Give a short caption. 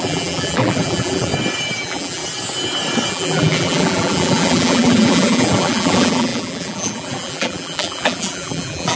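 Metal motorcycle muffler parts being handled and clamped in a steel welding jig: repeated sharp metal clanks and knocks over a steady workshop noise.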